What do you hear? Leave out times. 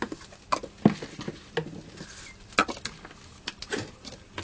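Dishes and a pot being washed by hand in a metal sink: scattered light clinks, knocks and scrubbing.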